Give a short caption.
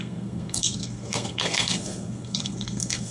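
Foil piping bag crinkling as it is squeezed and handled.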